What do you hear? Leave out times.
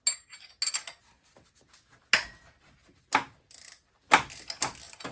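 Metal hand tools clinking and knocking against the AC compressor's mounting hardware as the nut comes off its upper stud.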